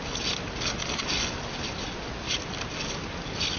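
A freshly landed pike flopping on wet ice: a handful of separate wet slaps and scrapes over a few seconds, ending as hands take hold of the fish.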